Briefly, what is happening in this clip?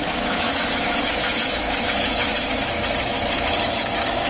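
Eurocopter EC135 P2 helicopter, with twin turboshaft engines and a Fenestron tail rotor, lifting off and flying away: loud turbine whine and rotor noise.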